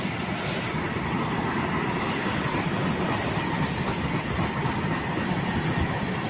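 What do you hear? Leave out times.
Open-top freight wagons rolling past on the rails: a steady rumble and rattle of steel wheels on track.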